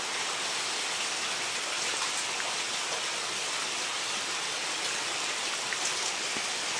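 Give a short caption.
Steady rainfall with water running and splashing down through the cups of a metal cup-style rain chain: an even hiss with scattered sharp drip ticks.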